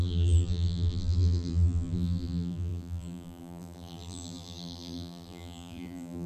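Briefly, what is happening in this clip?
Small woodland birds singing.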